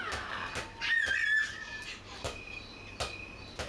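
A toddler's short, high-pitched squeal about a second in, with a few scattered soft thumps of a play ball bouncing and being handled on a tiled floor.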